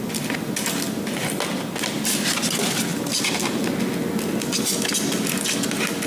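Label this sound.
polystyrene foam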